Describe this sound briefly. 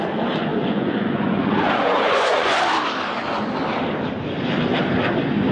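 A flight of F-15C Eagle fighter jets making low passes, their twin F100 turbofan engines loud throughout.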